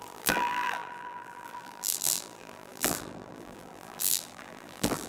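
Taekwondo competitor performing a form: a sharp shout (kihap) about half a second in, then the swish and snap of the uniform with quick strikes, with two more sharp cracks later on, spaced about two seconds apart.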